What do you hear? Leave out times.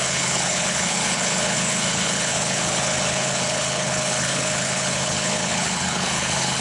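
Small gasoline engine running steadily at an even speed, a constant hum with no change in pitch.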